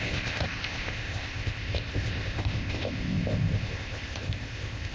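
Low rumble inside a car cabin with scattered small clicks and taps, and a brief low hum a little past halfway.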